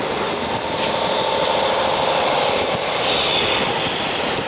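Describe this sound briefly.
Steady road and engine noise of a moving vehicle.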